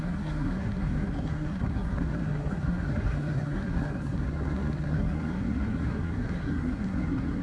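Single-engine light aircraft's piston engine running steadily at low taxi power, its propeller turning, heard from inside the cockpit.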